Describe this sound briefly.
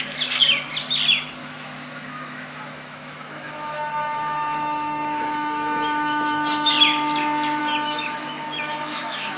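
Birds chirping in quick, high clusters.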